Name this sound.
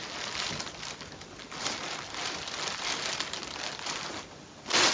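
plastic bag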